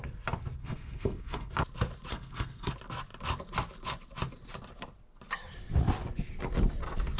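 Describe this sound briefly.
Screwdriver driving screws into a Honda Gold Wing's plastic lower fairing panels, with many small clicks, taps and knocks as the panels are handled and fitted.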